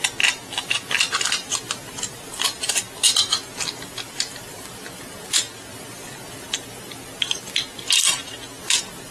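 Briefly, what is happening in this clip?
Hard 3D-printed plastic extruder parts clicking and tapping against each other as they are handled and fitted together by hand.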